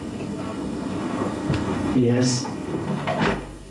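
A wooden door's handle and latch clicking once, sharply, as the door is opened near the end; shortly before it, a brief call from a voice.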